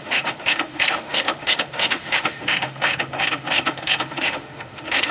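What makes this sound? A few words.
ratchet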